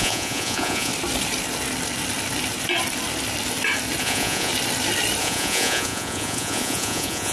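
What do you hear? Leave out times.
Butter-garlic sauce thickened with flour and chicken stock sizzling gently in a kadai while a silicone spatula stirs and scrapes through it, with seared chicken pieces going in and being turned. Several sharp knocks and clicks of spatula and chicken against the pan stand out over the steady sizzle.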